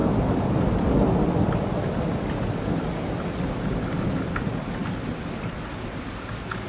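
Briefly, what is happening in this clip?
Thunderstorm soundtrack.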